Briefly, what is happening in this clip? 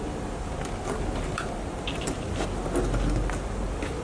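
Small wooden toy train carriages being handled on a table: scattered light wooden clicks and knocks as they are set down and hooked together.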